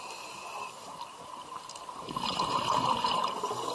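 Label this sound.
scuba regulator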